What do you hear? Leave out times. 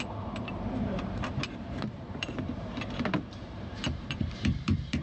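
Hammer and chisel tapping on the breakaway (snap-off) screws of a steering lock module, trying to turn them loose: runs of sharp, irregular metal taps.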